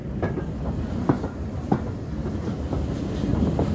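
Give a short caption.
Passenger train coaches rolling slowly on jointed track.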